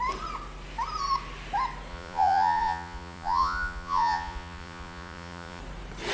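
Puppy whimpering and yelping, a run of about seven short high cries over some four seconds, some rising in pitch and one held longer, as a mango worm (tumbu fly larva) is squeezed from its skin. A short breathy puff follows near the end.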